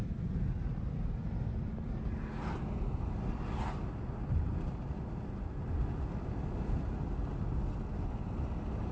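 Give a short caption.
A car driving at highway speed, heard from inside the cabin: a steady low rumble of tyre and wind noise.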